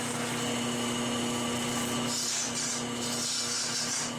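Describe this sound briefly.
Wood lathe running with a steady motor hum while a hand-held turning tool cuts into a spinning hickory blank, roughing the square stock round. The scraping hiss of the cut rises and eases as the tool moves along the wood.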